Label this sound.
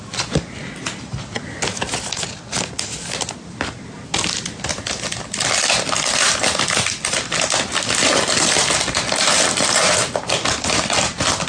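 card pack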